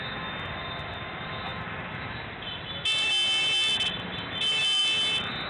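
Two loud, high-pitched vehicle horn blasts, each about a second long, about three seconds in and again just before five seconds, with shorter toots near the end, over the steady noise of busy street traffic and a crowd.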